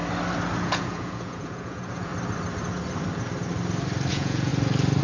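A motor vehicle engine running on the street, a low steady hum that grows louder in the second half as it comes closer. A single sharp click about half a second in.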